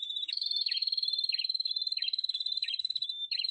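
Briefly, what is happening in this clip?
Prenjak (prinia) calling a long, high, thin trill, the 'ngetir' call.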